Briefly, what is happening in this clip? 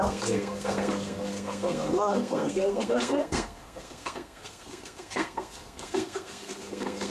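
Dishes and plastic containers clattering and knocking at a kitchen sink as they are washed and set down, with many sharp clinks.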